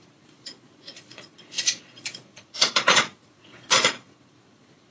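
Metallic clicks and clanks of a tool and threaded pipe fittings being worked at a heating boiler's pipe connections while a pipe is unscrewed to hook the system to the water supply for topping up pressure. A run of short sharp clicks is followed by two louder, longer scrapes about three and four seconds in.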